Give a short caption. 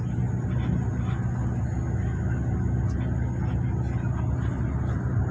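Steady drone of a coach bus on the move, heard from inside the passenger cabin: a constant low engine hum over road noise.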